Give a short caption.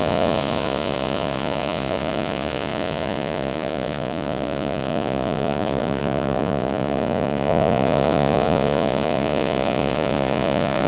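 Boeing 737-300's CFM56 turbofan engines running steadily: a dense jet rush with a thin high-pitched whine on top.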